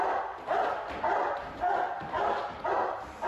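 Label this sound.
dog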